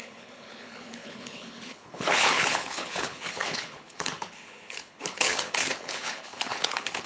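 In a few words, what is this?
plastic bag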